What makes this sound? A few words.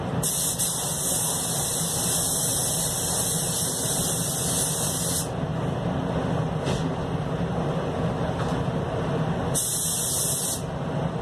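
spray gun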